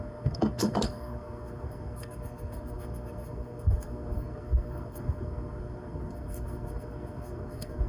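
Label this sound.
pump dispenser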